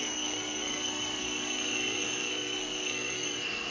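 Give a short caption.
Electric RC scale Hughes 500 helicopter with Raptor mechanics running: a steady high motor-and-gear whine over rotor noise.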